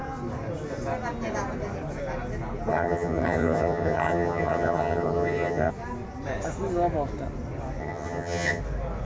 Porto, Largo de Mompilher
last night in porto, joking and singing with the Portuguese language
28 July 2010, 23:19